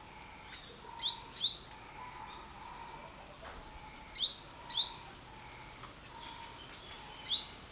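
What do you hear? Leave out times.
Olive-backed sunbird calling.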